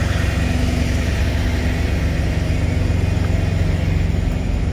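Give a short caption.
Semi truck's diesel engine idling: a steady, even low rumble.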